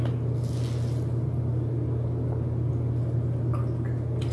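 A person drinking water, with faint swallowing and small mouth and cup clicks, over a steady low hum.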